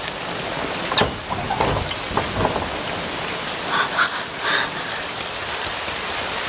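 Heavy rain pouring steadily, with a low rumble about one and a half seconds in.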